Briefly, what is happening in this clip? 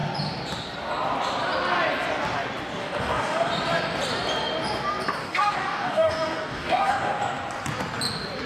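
Indoor basketball game in a large, echoing gym: players' and onlookers' voices and shouts overlapping, basketballs bouncing on the hardwood floor, and a few short high-pitched squeaks.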